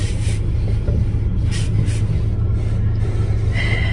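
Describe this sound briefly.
Steady low hum of a car idling, heard from inside the cabin, with a few faint hisses now and then.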